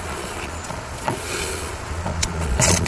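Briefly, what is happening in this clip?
Socket ratchet loosening a 10 mm bolt on the airbag control module: a few separate sharp clicks.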